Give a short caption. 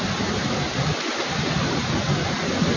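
River water rushing over rocks in small rapids: a steady rush with no breaks.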